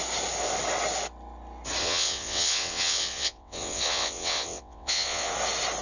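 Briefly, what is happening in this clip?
Airbrush spraying acrylic paint in light mist coats: a steady hiss of air that starts and stops as the trigger is worked.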